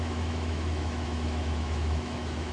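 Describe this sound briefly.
A steady mechanical hum and whoosh, as from a motor or fan running.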